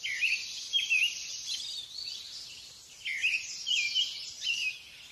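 Small birds chirping in two short bouts of twittering calls, over a steady faint hiss of chopped onions frying in olive oil.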